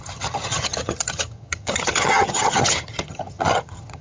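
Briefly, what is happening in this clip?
Clear plastic toy packaging being handled.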